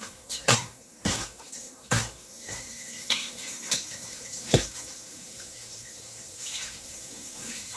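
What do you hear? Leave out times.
Lamb and rice biryani boiling in a wide pan under a glass lid: steady bubbling and hiss.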